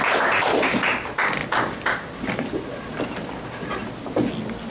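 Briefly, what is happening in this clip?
Audience applauding steadily, with a couple of brief calls from the crowd.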